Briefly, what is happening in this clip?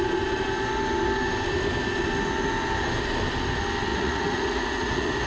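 A 6000 W 72 V electric mini bike motor whining at a steady speed under wind and tyre noise.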